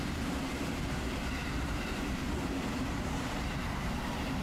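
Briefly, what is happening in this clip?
Electric commuter train passing at speed over a level crossing: a loud, steady rumble and rattle of wheels on the rails. The crossing's warning bells keep ringing faintly underneath.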